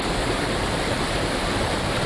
種瓜坑溪, 埔里鎮成功里 - Stream
Stream sound
Binaural recordings
Sony PCM D100+ Soundman OKM II
Puli Township, Nantou County, Taiwan, 19 April